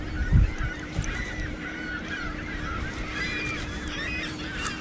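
A flock of waterbirds calling continuously, many short calls overlapping, with a few low wind thumps on the microphone.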